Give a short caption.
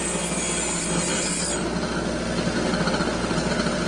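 Delta 6-inch bench grinder running with a wire brush wheel, the cut end of a corrugated stainless steel flex pipe held against it to take off the sharp edges. A harsh high scraping comes in stretches.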